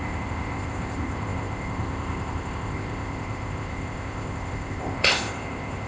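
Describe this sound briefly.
Container-handling machine's engine running steadily with a low drone and a thin steady whine.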